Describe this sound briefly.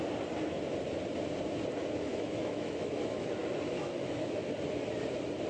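A full grid of MotoGP bikes' 1000 cc four-cylinder race engines running together on the starting grid, a loud, steady, unbroken engine noise with a constant hum underneath.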